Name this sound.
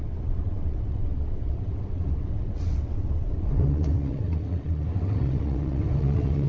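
truck engine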